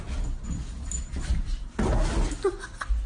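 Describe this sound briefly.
A dog doing the zoomies over leather furniture: a series of heavy thumps and scrabbling as it leaps on and off a leather couch and armchair, with brief dog whimpering.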